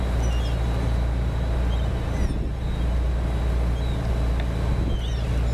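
Sportfishing boat's engine running steadily underway, a constant low drone, with a few faint seagull calls overhead.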